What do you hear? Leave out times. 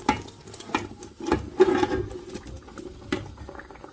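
Thick masala gravy bubbling in a pot as fried chicken pieces are added, with several sharp knocks of the pieces and a utensil against the pot.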